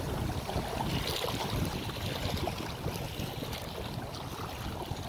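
Small waves lapping and breaking on the shallow edge of a dam, with a low wind rumble.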